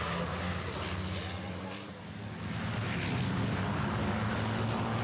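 Racing trucks' engines running hard as they pass along the straight: a loud, continuous low drone with a brief dip about two seconds in.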